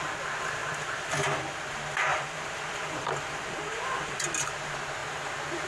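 Small handling noises of refrigerator wires being twisted together by hand: a few short clicks and rubs, the sharpest and loudest about two seconds in, and a quick pair of ticks near the end, over a faint steady low hum.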